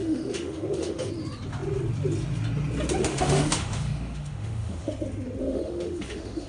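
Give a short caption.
Banka pigeons cooing over and over in a loft, low warbling coos one after another. A few brief sharp clatters break in.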